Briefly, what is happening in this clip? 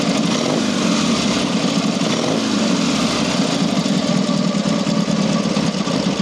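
Matchless G12 650 cc parallel-twin engine, freshly rebuilt and hot, idling.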